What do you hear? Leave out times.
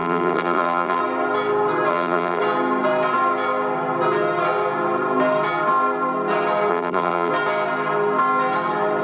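Church bells swinging in the tower, cast in 1897 by the Rüetschi foundry and tuned c', e♭', f' and a♭', ringing together in a steady stream of overlapping strikes.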